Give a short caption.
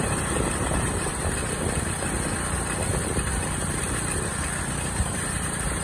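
Hero Splendor motorcycle's single-cylinder four-stroke engine running steadily while riding at a constant speed.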